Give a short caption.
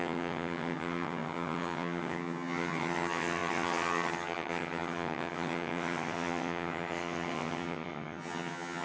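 Monster truck supercharged V8 engines running loudly, revving up and down as the trucks accelerate over the dirt jumps.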